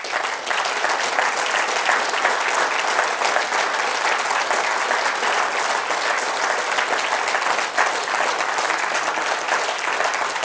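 Audience applauding: dense, steady clapping from a crowd that breaks out all at once.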